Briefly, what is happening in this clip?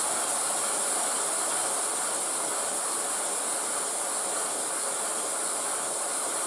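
Compressed air from an air-compressor hose hissing steadily through a running wooden model double-acting steam engine.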